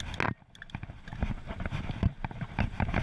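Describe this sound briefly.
Mountain bike ridden hard down a rough dirt and rock trail: tyres rolling and crunching over stones and roots, with constant rattling and knocking from the chain and frame. It is quieter as the bike gets going.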